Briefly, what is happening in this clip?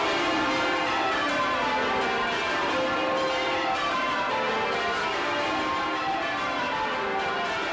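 A 1932 Taylor ring of twelve church bells, tenor in C, swung full circle in change ringing and heard close up from inside the bell chamber. Each row strikes down the scale from the high trebles to the deep tenor, one cascade after another in a steady rhythm.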